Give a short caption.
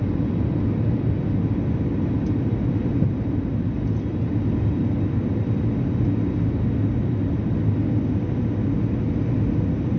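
Airliner's wing-mounted jet engines and rushing air heard from inside the passenger cabin during the climb after takeoff: a steady low rumble with a faint, even whine over it.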